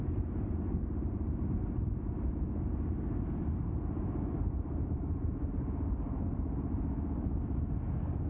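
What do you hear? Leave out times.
Motorcycle engine running on the move.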